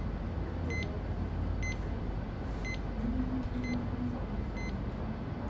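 Heart monitor beeping steadily, a short high beep about once a second, one beep per heartbeat from the ECG leads, over quiet room hum.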